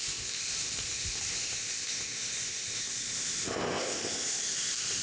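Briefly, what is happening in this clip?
Ground-fired fireworks, fountains and battery cakes, hissing steadily as they burn.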